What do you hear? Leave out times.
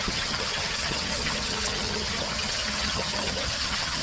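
Steady rush of running water, like a fountain or stream, with faint voices at times.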